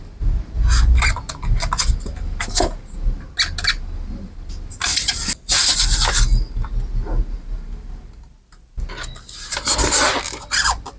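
Styrofoam rubbing and scraping against the plastic frame of a square axial fan as the fan is pushed into a cutout in the foam panel and the panel is handled. There are scattered clicks and scrapes, then two longer rough scraping stretches about halfway through and near the end.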